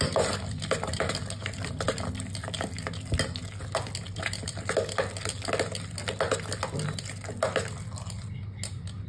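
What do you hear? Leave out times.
A metal spoon beating thick malai (milk cream) by hand in a stainless steel bowl.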